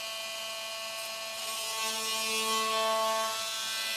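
Handheld power cutting tool running at speed with a steady whine while cutting acrylic. Its tone shifts and gets a little louder for a second or so past the middle as it takes load on a second pass through the edge.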